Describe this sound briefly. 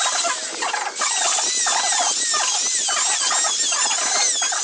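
Electric rotary grinder with a carving burr cutting into wood.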